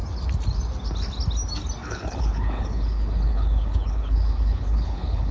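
Open-air platform ambience: a low steady rumble with small birds chirping now and then.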